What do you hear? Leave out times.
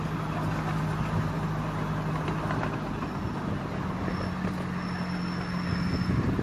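Ride-on miniature railway train running along its track: a steady engine hum over continuous rolling noise.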